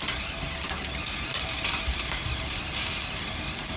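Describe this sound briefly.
Yakitori skewers sizzling over charcoal on a commercial gas-and-charcoal grill: a steady hiss with many scattered sharp crackles and pops.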